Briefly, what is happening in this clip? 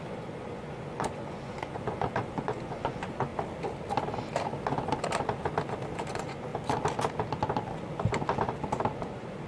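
Small plastic clicks, taps and rattles of hands fitting plastic motor covers onto the arms of a SYMA X8C quadcopter's plastic frame. The clicks come irregularly.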